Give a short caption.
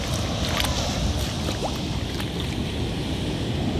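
Wind noise on the microphone over the steady wash of the sea, with a few light clicks.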